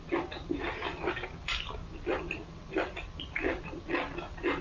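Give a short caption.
Close-miked eating sounds: chewing with many small wet mouth clicks, smacks and crunches, coming irregularly throughout.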